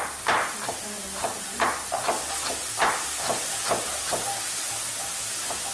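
Kitchen knife chopping bell peppers on a wooden cutting board, sharp irregular knocks about two a second. Under them is the steady sizzle of diced chicken frying in a pan as it is stirred with a wooden spoon.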